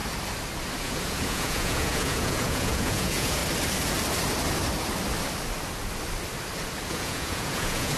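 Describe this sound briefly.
Sea waves surging in and washing back.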